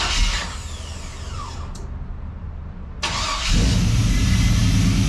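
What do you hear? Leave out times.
Chevy C/K1500 pickup's throttle-body-injected engine cranking over.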